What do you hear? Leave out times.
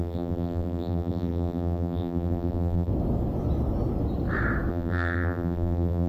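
A crow cawing.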